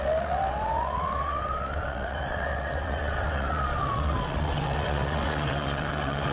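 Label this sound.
fire engine siren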